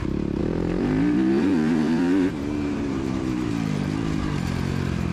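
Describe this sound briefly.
Yamaha YZ250F's four-stroke single-cylinder engine under hard riding, revving up and dropping back many times as the rider opens and closes the throttle and shifts.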